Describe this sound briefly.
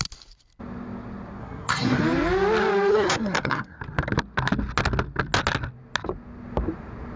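FPV racing quadcopter crashing: sharp knocks and clattering of impacts.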